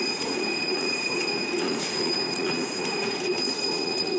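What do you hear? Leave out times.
Automatic candle printing machine running steadily, its chain conveyor carrying the candles with a continuous clattering rattle. Two steady high-pitched whines sit over the clatter.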